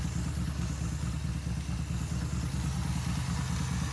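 2015 Yamaha Bolt's air-cooled V-twin engine idling steadily in neutral with a fast, even low pulse.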